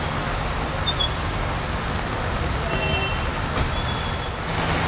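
Steady rumble of engines and road traffic mixed with the hiss of rain and water, with a few short high beeps. A steady low hum comes in near the end.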